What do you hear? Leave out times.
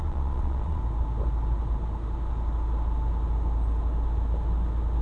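Truck engine and road noise heard inside the cab while driving: a steady low rumble.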